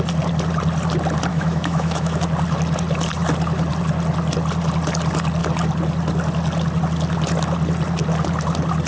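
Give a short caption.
Water splashing and lapping along the side of a bass boat's hull as it moves slowly across calm water, over the steady low hum of the boat's motor.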